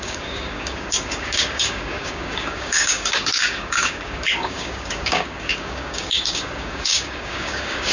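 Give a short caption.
Crab shell and legs being cracked and pulled apart by hand: a scattered series of sharp cracks and crunches.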